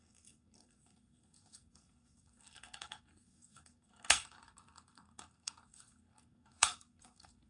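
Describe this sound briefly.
Close-miked crinkling and tearing of plastic packaging, heard as scattered sharp crackles and clicks.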